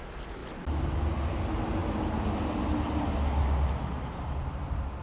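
Low rumble of road traffic, a passing vehicle with a faint engine hum. It starts suddenly about a second in and eases off near the end.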